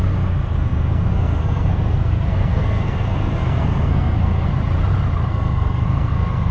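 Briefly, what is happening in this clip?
Triumph Tiger 1200 three-cylinder motorcycle engine running at low speed.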